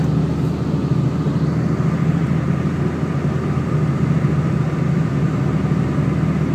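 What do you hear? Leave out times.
A 2007 Dodge in four-wheel drive on snowy roads, heard from inside the cab: steady engine and road noise.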